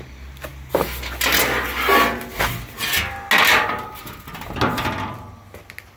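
A run of irregular scrapes and knocks, the loudest a sharp clatter about halfway through, over a low steady hum.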